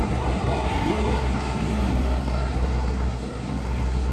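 Steady low rumble of vehicle engines and road traffic.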